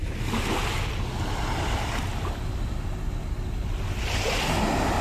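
Small waves washing gently onto a sandy beach, swelling twice and easing off between. A steady low rumble of wind buffets the microphone underneath.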